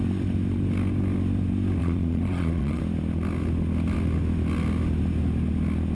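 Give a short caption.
Racing quad's single-cylinder four-stroke engine under hard throttle, its pitch climbing and dropping as the throttle opens and closes around the track, with clatter from the machine over the rough dirt.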